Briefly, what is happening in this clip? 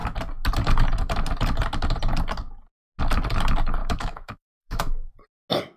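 Fast typing on a computer keyboard in two long runs of key clicks.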